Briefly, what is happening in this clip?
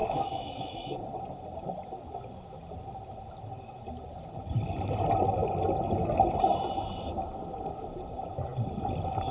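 Scuba diver breathing through a regulator underwater.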